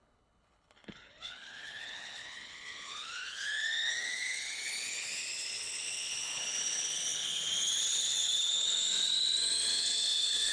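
Electric RC helicopter spooling up: the motor and rotor whine starts about half a second in and climbs steadily in pitch and loudness as the rotor head comes up to speed, levelling off near the end.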